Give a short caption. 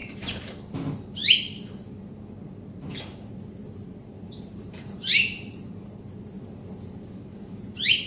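Caged canaries and finches chirping.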